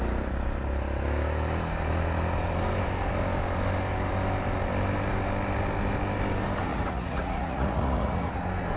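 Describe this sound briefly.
Yamaha XT660's single-cylinder engine running under a rider, its speed stepping up and down through the gears.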